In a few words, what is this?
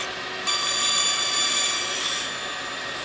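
bandsaw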